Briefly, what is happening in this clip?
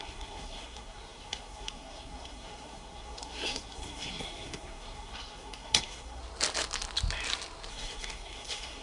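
A person eating soup: chewing, with sharp clicks of chopsticks and a spoon against the ceramic bowl.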